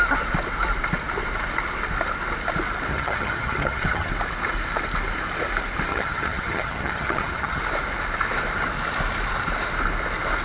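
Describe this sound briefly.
Horses wading through a river: steady sloshing and splashing of water, with many small scattered splashes.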